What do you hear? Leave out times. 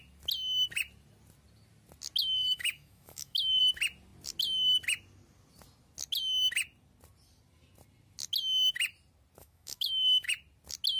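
Caged prenjak calling over and over.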